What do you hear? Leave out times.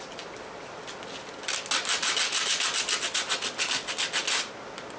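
Hand-sanding a small 3D-printed plastic ring with sandpaper.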